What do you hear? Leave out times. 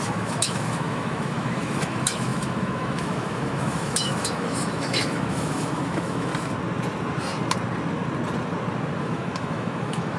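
Steady street background noise with scattered light clicks and taps of a spoon and spatula on a glass Nutella jar and a crepe griddle while a crepe is spread.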